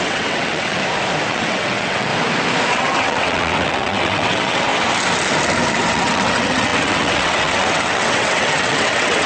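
O-gauge three-rail model freight train running past, its wheels rumbling and clattering on the track, getting louder about three and a half seconds in as it comes close.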